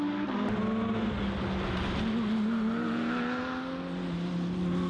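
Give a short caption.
Audi R8 LMS race cars' 5.2-litre V10 engines going by at speed over several passes. The pitch climbs through the gears with a sharp drop at each upshift, and falls away in slower glides as the cars slow for corners.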